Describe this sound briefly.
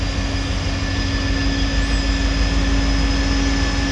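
Voith Maxima 40 CC diesel locomotive pulling a heavy construction-materials train as it approaches. Its engine runs with a steady low rumble and a thin whine that slowly rises in pitch, growing louder as the train nears.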